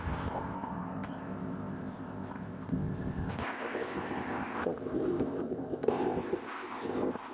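Wind buffeting the microphone, mixed with street traffic. A heavy low rumble eases about three and a half seconds in, leaving a steadier rushing noise.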